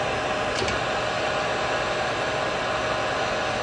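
Wagner heat gun running steadily on high heat, about 1050 °F, blowing hot air onto a soldered copper pipe joint to soften the solder: an even rushing hiss with a faint steady whine. A light click comes just under a second in.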